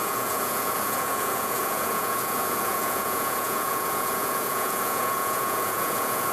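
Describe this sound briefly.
Metal lathe running steadily while the back edge of the index-plate disc is deburred and chamfered: a steady hiss with a thin, steady high whine.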